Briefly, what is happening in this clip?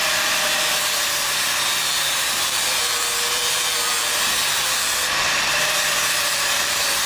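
Angle grinder grinding metal off a tab on a cross member, a steady hiss of disc on metal with a motor whine that dips and rises as the disc bites.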